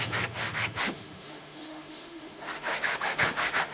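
A flat paintbrush scrubbing back and forth across the painting surface in a quick run of rasping strokes, about six a second. It pauses about a second in and starts again near the end.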